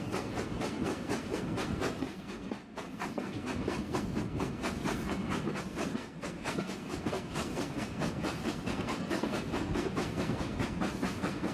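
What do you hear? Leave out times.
LNER K1 steam locomotive 62005, a two-cylinder 2-6-0, working hard up a 1-in-50 climb. Its exhaust beats come quick and even, over the rumble of the carriage wheels on the rails, heard from an open carriage window.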